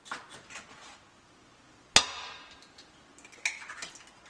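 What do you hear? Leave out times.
Hen's eggs being cracked open one after another.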